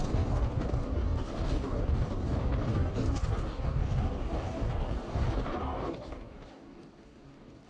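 Mountain bike rolling fast downhill on a dirt trail covered in dry leaves: a dense, heavy rumble with scattered rattles and ticks from the tyres and bike. It dies away about six seconds in as the bike slows to a stop.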